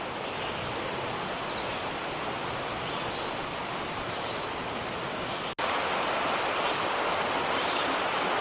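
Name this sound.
stream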